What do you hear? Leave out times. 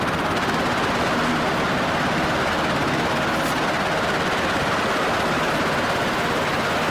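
MH-60 Seahawk helicopter hovering low over the flight deck: a loud, steady turbine and rotor noise with a rapid rotor beat.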